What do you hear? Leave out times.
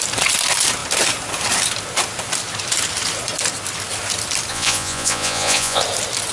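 Hands handling an opened VHS cassette shell and its plastic tape reel: scattered small plastic clicks, taps and rustles.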